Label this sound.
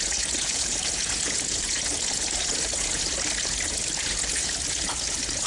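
running water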